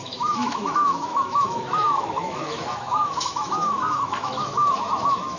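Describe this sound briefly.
Several zebra doves (perkutut) cooing at once, their repeated soft, trilling coo phrases overlapping almost without a pause.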